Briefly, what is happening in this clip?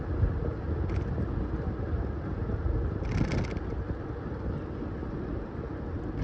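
Riding along on a bicycle: steady wind rush on the microphone and tyre rumble on the road surface.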